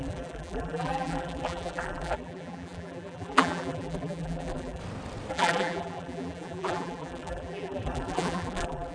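Squash rally on a glass court: sharp cracks of the ball off rackets and walls, one every second or two, in a reverberant hall.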